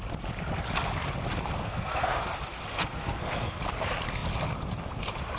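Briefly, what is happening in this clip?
Wind buffeting the microphone over sea water rushing and splashing against a small outrigger boat under way on choppy open water, a steady low rumble with scattered brief splashes.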